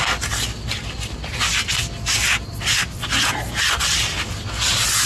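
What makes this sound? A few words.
sandpaper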